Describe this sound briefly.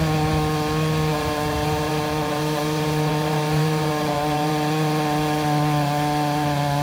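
Chainsaw on an Alaskan chainsaw mill running steadily under load as it rips a large log lengthwise.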